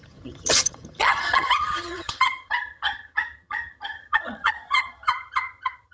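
A short sharp burst about a second in, then a woman's long run of helpless laughter: rhythmic breathy pulses, about two to three a second, slowly fading.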